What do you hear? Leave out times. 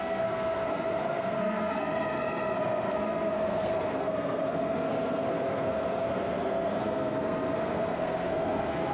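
Munich S-Bahn electric train running into an underground station platform: a steady rumble with a whine that drifts slightly lower.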